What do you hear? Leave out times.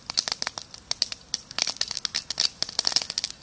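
Popcorn kernels popping in an uncovered frying pan on a portable gas stove.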